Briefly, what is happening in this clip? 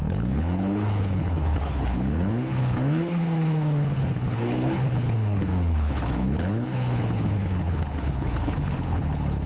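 Fiat Bravo 1.6 16v four-cylinder petrol engine heard through a twin-tip sports exhaust, idling steadily.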